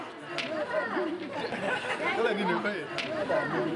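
Several people talking at once in casual chatter, with two brief clicks, one about half a second in and one near the three-second mark.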